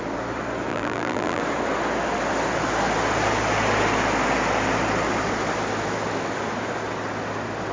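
An SUV driving through deep floodwater, its wheels pushing a rushing, splashing wave of water, loudest as it passes close about three and a half seconds in and then fading, with its engine running as a low hum underneath.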